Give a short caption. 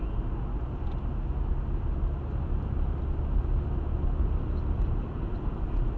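Steady road and engine rumble of a car cruising at highway speed, heard from inside the cabin.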